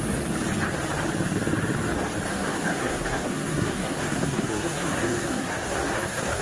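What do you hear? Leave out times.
Steady airliner cabin noise as heard from a window seat.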